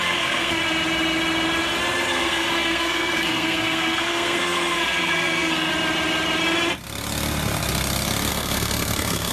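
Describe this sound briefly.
Home-built remote-control snowblower running.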